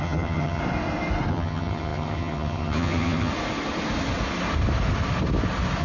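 Diesel engines of a large John Deere tractor and a tipped dump truck running steadily, a low mechanical drone. From about four and a half seconds in, wind buffets the microphone in gusts.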